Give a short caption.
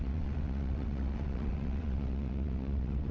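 City bus engine running as the bus drives along, heard from inside the bus.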